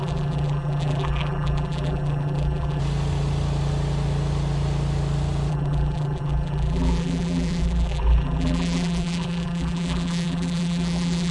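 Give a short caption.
Commercial pressure-washing rig's engine running steadily, with the hiss of high-pressure water spraying on concrete.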